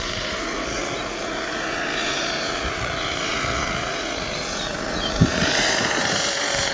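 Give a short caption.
Saito four-stroke engine of a radio-controlled model Miles Magister running as the plane descends, lands and rolls out on grass.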